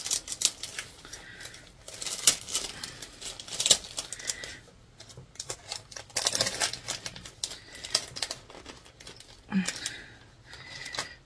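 Crinkling and crackling of a small plastic packaging bag being handled and opened by hand, in irregular bursts of rustles and clicks.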